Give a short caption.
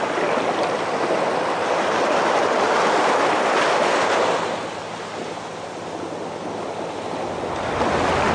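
Ocean waves breaking and washing on a shore.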